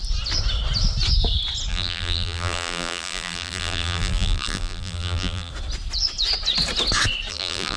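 Small birds chirping and twittering, over a fluctuating low rumble, with a couple of sharp clicks about four and a half and seven seconds in.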